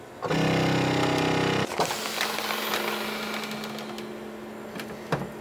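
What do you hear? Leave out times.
Avid Armor chamber vacuum sealer: a few clicks of the lid and Mylar bags.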